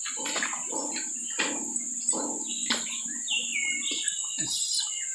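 Steady high-pitched chorus of crickets with a few bird chirps, broken by a handful of short, sharp, irregular sounds.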